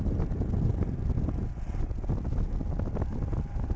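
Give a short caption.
Diesel engine of a self-propelled crop sprayer running steadily as it drives past.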